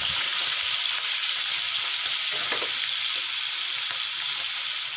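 Freshly added chopped shallots, bird's-eye chilies, garlic and tomato sizzling steadily in hot oil in a wok.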